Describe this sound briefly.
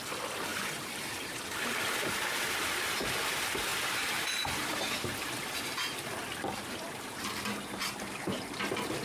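Water trickling and splashing, with frequent light knocks and clinks of things being handled.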